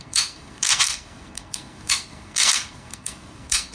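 Archon Type B 9mm pistol being function-checked by hand: its slide and trigger give about nine sharp metallic clicks and snaps, spaced irregularly. The gun passes the check: it works as it should after reassembly.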